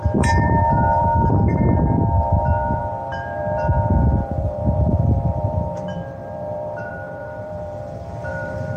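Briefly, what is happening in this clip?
Wind chimes ringing in gusty wind: several tuned notes struck in clusters and left to ring on, over gusts of wind rushing underneath.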